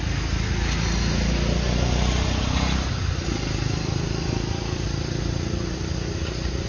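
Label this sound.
ambient rumble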